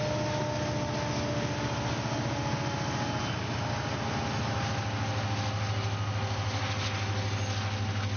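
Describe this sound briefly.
Freight cars rolling past with wheel clicks and steady rail noise.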